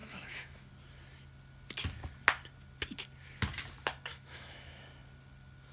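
A quick run of sharp clicks and knocks about two to four seconds in, over a steady low hum.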